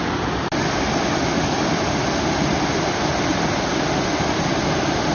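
Waterfall cascading over rock slabs into a shallow pool: a steady rushing of water. It drops out briefly just under half a second in and comes back slightly louder.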